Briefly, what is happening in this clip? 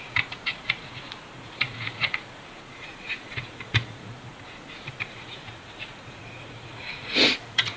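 Small irregular clicks and taps of an airsoft rifle receiver and its small parts being handled and fitted by hand, as a magazine catch block is installed.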